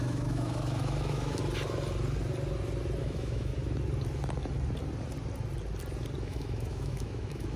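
A motor engine running steadily nearby, a low even hum that eases off about four and a half seconds in, with a few faint clicks over it.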